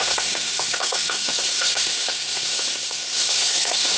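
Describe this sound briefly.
Minced garlic sizzling in hot oil in a nonstick wok, fried to bring out its aroma, while a wooden spatula stirs it with frequent light clicks and scrapes against the pan.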